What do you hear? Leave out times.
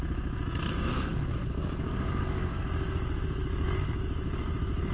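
Sport ATV engine running steadily, a continuous low pulsing note with no clear revving.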